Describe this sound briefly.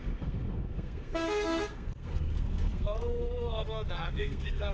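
A vehicle's engine and road rumble heard from inside the cabin, running steadily in slow traffic.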